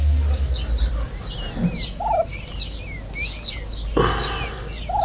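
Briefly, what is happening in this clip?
Young peafowl in a feeding flock peeping: many short high chirps overlapping throughout.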